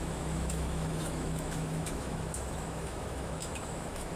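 Eating sounds: scattered faint smacking and clicking from chewing grilled chicken, irregular rather than rhythmic. A low steady hum runs underneath, strongest in the first two seconds.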